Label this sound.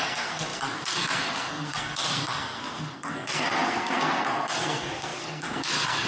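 table tennis ball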